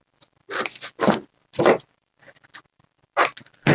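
Cardstock being handled and worked: a few short, crisp paper rustles, spaced about a second apart, with a louder knock near the end.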